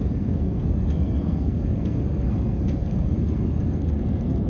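Steady, loud jet cabin noise inside an Airbus A320-232, the hum of its IAE V2500 turbofan engines and the rush of air around the fuselage, holding even throughout.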